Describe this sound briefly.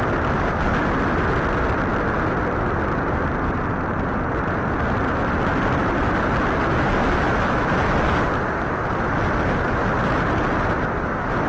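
Loud, steady rush of an FPV model aircraft in flight, picked up by its onboard camera: wind over the airframe mixed with motor noise.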